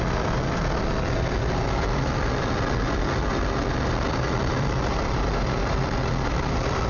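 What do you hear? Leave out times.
Steady, loud rumble and hiss of a Boeing 777 flight simulator's cockpit sound, its reproduced engine and airflow noise running unchanged throughout, with faint voices at times.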